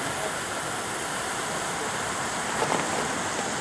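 Steady hiss of burning ground fireworks: a red-burning lancework heart and red fire pot.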